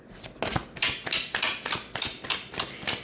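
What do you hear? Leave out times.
A tarot deck being shuffled by hand.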